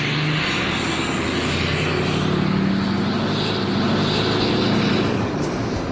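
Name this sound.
bus engine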